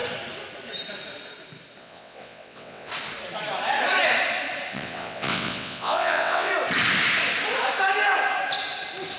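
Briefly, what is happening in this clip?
Several players' voices calling out over one another while a small game ball is thrown and strikes the floor and walls with a few sharp thuds, all ringing in an echoing sports hall.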